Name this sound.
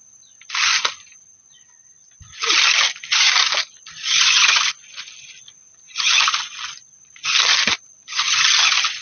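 RC car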